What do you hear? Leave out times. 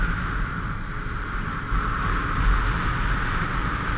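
Motorcycle riding at steady speed: wind rushing over the camera's microphone, with the engine and road noise underneath.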